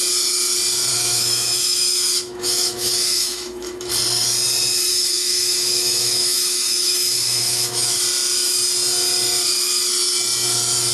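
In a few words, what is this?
electric motor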